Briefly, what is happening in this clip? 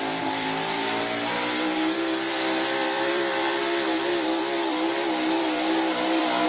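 Ford pulling truck's engine held at high revs under full load while dragging a weight-transfer sled.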